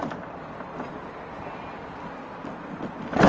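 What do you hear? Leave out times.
Street traffic and road noise heard from a moving electric bike, with many sharp knocks and rattles throughout.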